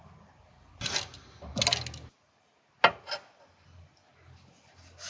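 Metal tongs scraping cooked beef and peppers out of a small non-stick Ridge Monkey pan in two short scrapes, then a sharp clack about two and a half seconds in as the tongs are dropped into the empty pan. A soft rustle near the end as a tortilla wrap is folded.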